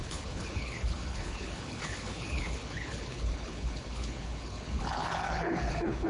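A single animal call near the end, about a second and a half long and pulsing three or four times, is the loudest sound. Earlier come a few faint, short, high chirps over a low rumble.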